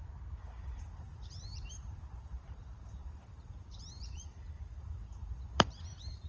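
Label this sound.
golf club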